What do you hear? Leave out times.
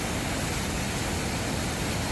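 Water cascading steadily over the stepped weir of an artificial urban stream: a loud, even rushing noise.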